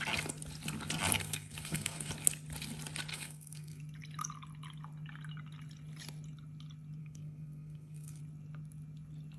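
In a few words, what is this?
citrus juicer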